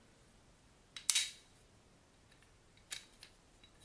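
Small metal parts handled by hand: a sharp click with a short scrape about a second in, and a few softer clicks near three seconds, as the scooter's kickstand riser and its screws are put in place.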